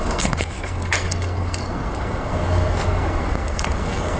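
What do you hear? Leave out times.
Footsteps and handling noise from a camera carried on foot: scattered sharp clicks and scuffs over a low steady rumble.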